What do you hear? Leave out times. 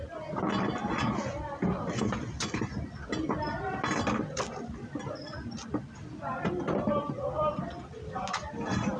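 Indistinct talking with several sharp knocks as a stone and a spare tyre are handled and set under a jacked-up car as a safety support.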